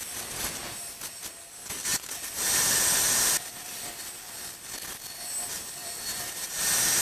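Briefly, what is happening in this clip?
Bandsaw cutting thin brass sheet: a steady high hiss from the blade in the metal.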